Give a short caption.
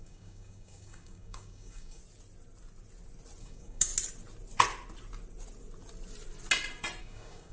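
Dough being kneaded by hand in a stainless steel plate: uneven pressing and handling noise, with a few sharp clicks and knocks of metal on steel, and a steady low hum underneath.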